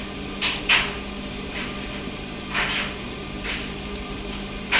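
Room tone: a steady low electrical hum, with a few faint, short, hissy sounds scattered through it.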